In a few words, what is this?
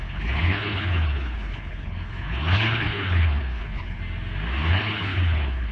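car exhaust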